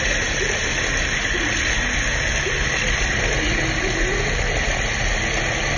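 Kitchen tap running cold water steadily into a container, an even rushing that holds at one level throughout.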